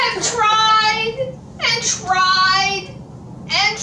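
High-pitched voices singing or chanting three drawn-out notes, each about a second long, with short breaks between them.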